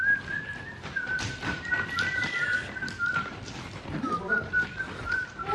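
A person whistling a tune: a thin, slightly wavering note held in two long phrases, with a brief higher second note around the middle. Scattered footstep clicks sound underneath.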